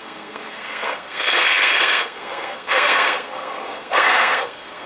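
Three puffs of breath blown onto freshly laid hot glue to cool it. The first is the longest and loudest, the other two shorter, about a second apart.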